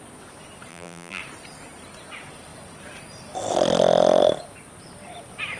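Pig giving one drawn-out, rough grunt, about a second long, a little past the middle.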